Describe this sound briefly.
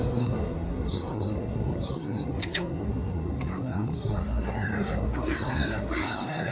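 Seagulls calling.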